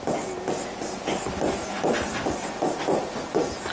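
Marker pen writing on a whiteboard: a string of short, faint strokes, about two or three a second, as letters are written and then underlined.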